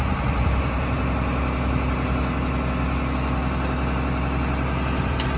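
Heavy truck's diesel engine idling steadily at close range, a low even rumble.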